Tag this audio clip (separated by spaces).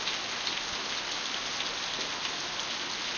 crickets drops field-recording insects nature rain